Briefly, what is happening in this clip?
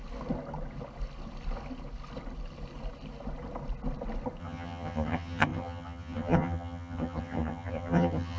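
Sea water slapping and sloshing against a plastic fishing kayak's hull, with a low wind rumble on the microphone.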